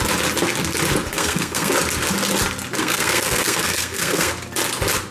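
Plastic snack wrappers crinkling and rustling, with packets knocking against each other and the cardboard box, as hands dig through a box of packaged snacks.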